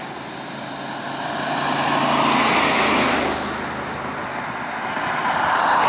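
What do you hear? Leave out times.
Highway traffic going past close by: two vehicles pass.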